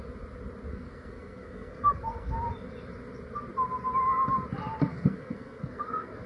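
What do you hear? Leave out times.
A honey bee swarm buzzing steadily around a swarm trap box.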